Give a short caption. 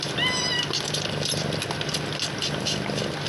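Soft, steady purring from a Sphynx mother cat nursing her two-week-old kittens, pulsing with each breath, over faint small clicks.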